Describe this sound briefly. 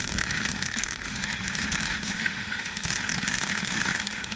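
29er mountain bike rolling over a rocky dirt trail: tyres crunching on dirt and stones.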